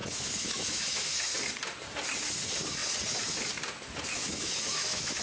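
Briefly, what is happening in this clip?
Carton-packing machine running on a factory line: a steady loud hiss over dense mechanical clatter.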